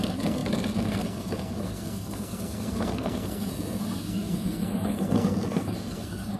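Six-wheel rover on brushless hoverboard hub motors driving fast across sand, heard from a distance as a steady low hum under outdoor noise, the motors being run with field weakening for extra speed. Birds call faintly in short repeated notes, mostly near the end.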